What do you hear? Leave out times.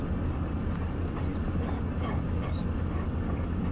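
Steady car road noise heard inside the cabin.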